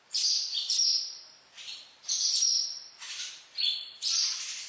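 Barn swallows twittering: a run of about six short calls in five seconds, the loudest near the start and in the middle.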